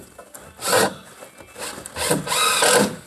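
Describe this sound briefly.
Scraping, rasping strokes from hand tools working a white PVC fitting on a plastic tote's outlet valve.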